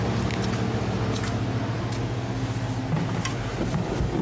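A steady low hum. In the last second or so come a few light knocks and handling sounds.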